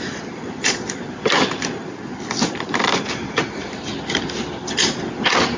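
Paper lunch bags crinkling as strips of clear tape are torn off and pressed down over their flaps: several short, sharp crinkles and snaps at uneven intervals.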